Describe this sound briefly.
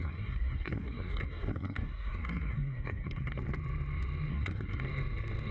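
Segway personal transporter riding over a bumpy dirt forest track: a steady electric-drive whine over a low rumble of tyres, with frequent small knocks and rattles from the rough ground.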